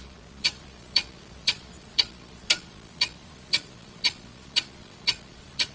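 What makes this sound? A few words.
clock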